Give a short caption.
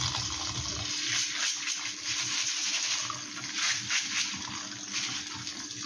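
Kitchen tap running onto white canjica corn in a plastic colander to rinse it, the water splashing through the grains and draining into a stainless-steel sink.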